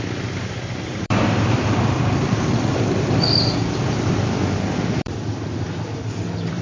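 Steady vehicle noise, a low rumble with hiss. It jumps louder at an abrupt cut about a second in and drops back at another cut about five seconds in.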